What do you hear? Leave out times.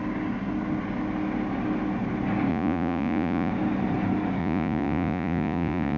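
Clark Michigan 675 wheel loader's diesel engine running steadily as the machine drives across the quarry floor.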